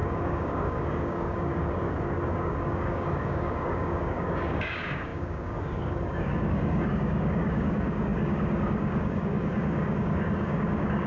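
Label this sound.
diesel locomotive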